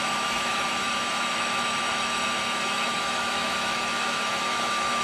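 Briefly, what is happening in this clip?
Electric heat gun (VT1100) running steadily: its fan blowing hot air with an even rush and a constant whine, heating adhesive-lined heat shrink tubing to soften the glue.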